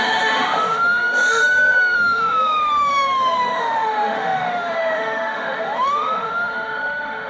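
An emergency vehicle siren wailing. Its tone rises, slides slowly down over a few seconds, then rises again near the end and holds high.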